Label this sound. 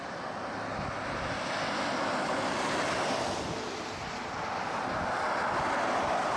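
wind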